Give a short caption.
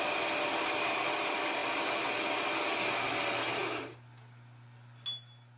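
Kondia knee mill's spindle running at speed with a steady whine while drilling an eighth-inch hole in a steel part.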